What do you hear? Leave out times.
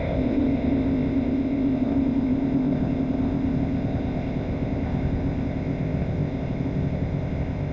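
Stock car's V8 engine running at speed, heard from inside the cockpit.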